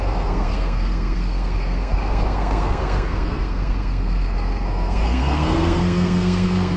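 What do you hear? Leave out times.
John Deere 644H wheel loader's diesel engine revving up and dropping back as it works, its pitch rising and falling in four long swells over a steady low rumble. Scattered knocks and rattles come in during the later swells.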